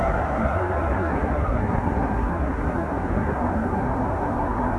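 Distant jet roar of an Airbus A320-214's CFM56 turbofan engines as the airliner climbs away after takeoff, steady, growing gradually duller as it recedes. A low rumble of wind on the microphone lies underneath.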